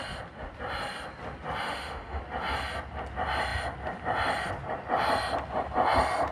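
Sound-fitted 7mm-scale model of a Somerset & Dorset 7F 2-8-0 steam locomotive hauling a goods train: steady exhaust chuffs a little under a second apart over a low rumble of wheels on the rails, growing louder as it draws near.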